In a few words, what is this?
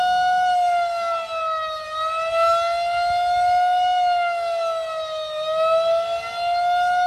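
warning siren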